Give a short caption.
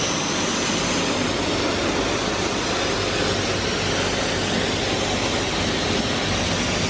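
Self-service car wash pressure wand rinsing a gloss black wheel and tyre.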